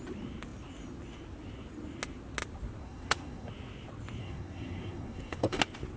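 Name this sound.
clicks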